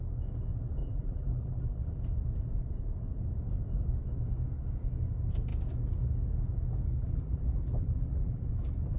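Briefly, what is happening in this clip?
Steady low rumble of a car driving slowly on a gravel road, heard from inside the cabin, with a few sharp ticks scattered through it.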